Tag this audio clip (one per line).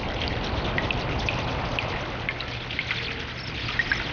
dungeon
cavern
cave
Halloween
bats
scary